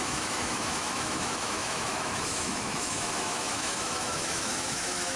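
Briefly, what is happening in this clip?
Trams running on street track close by.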